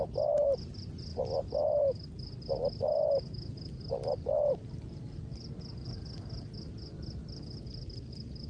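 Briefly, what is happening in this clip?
Spotted dove cooing.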